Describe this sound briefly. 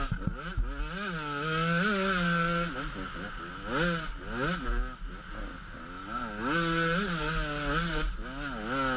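Enduro motorcycle engine, close to a helmet-mounted camera, revving up and falling back over and over as the rider accelerates and backs off through the turns of a forest trail.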